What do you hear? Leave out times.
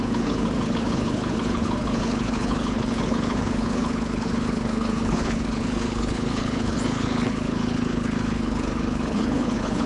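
Sears Suburban SS12 garden tractor's engine running at a steady speed.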